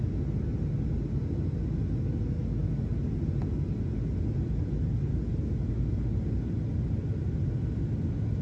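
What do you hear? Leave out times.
Steady low rumble of cabin noise inside a Boeing 737-800 in flight, from its CFM56 jet engines and the airflow over the fuselage, unchanging throughout.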